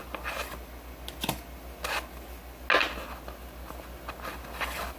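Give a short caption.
Pokémon trading cards being handled one at a time: scattered soft scrapes and rubs of card stock.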